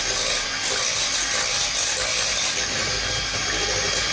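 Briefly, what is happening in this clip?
A few clattering taps of a metal cocoa sifter over a glass bowl.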